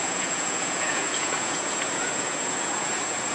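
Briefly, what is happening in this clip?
Insects droning in a steady chorus, one constant high whine over an even background hiss.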